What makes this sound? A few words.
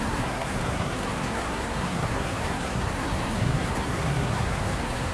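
rain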